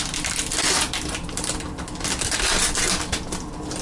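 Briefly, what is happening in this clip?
Wrapper of a hockey trading-card pack crinkling and tearing as it is opened by hand.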